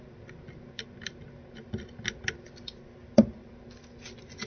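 Light clicks and ticks from small tools and a plastic squeeze bottle of cement being handled at a fly-tying vise, with one louder knock about three and a half seconds in.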